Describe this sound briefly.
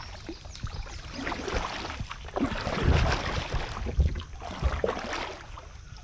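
Kayak paddling: a double-bladed paddle dipping and pulling through the water.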